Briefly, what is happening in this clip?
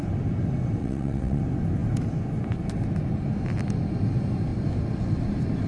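Steady cabin noise inside an Airbus A350-941 airliner on descent.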